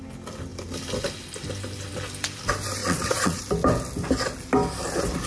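A wooden spoon stirring flour into melted butter and oil in a stainless steel pot, with the roux sizzling faintly on the heat. In the second half the spoon knocks against the pot several times.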